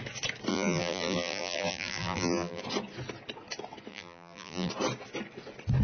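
Close-up eating sounds: chewing and slurping of food taken up with chopsticks, heard as a run of short, irregular smacks and clicks.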